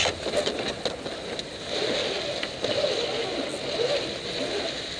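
Water washing along the hull of a J/22 sailboat under sail, low and steady, with a few knocks from the rigging in the first second as the spinnaker is hoisted.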